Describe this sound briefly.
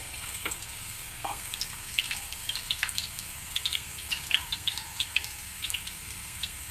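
Sliced red chillies frying in hot oil in a wok: a steady sizzle with frequent small crackles and pops.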